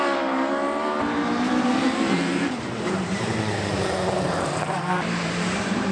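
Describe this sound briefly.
Rally car engines, Ford Escort Mk2s among them, revving hard as the cars drive past one after another.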